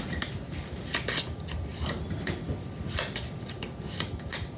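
Playing cards handled one at a time and laid on a hard countertop: scattered soft clicks and snaps, a few sharper ones, as cards are flipped face up and tucked under the small deck.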